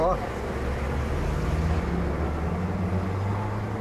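Steady noise of a car driving along a city street: a low, even engine hum under road and traffic noise.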